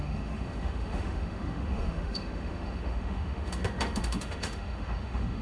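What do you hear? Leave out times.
Okayama Electric Tramway streetcar heard from inside at the front: a steady low rumble of the tram running.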